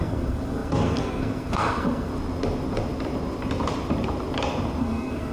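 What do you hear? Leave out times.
Scattered light clicks and scrapes of a hand screwdriver and screws against a plastic four-gang switch wall plate as its mounting screws are started and turned in, over a steady low hum.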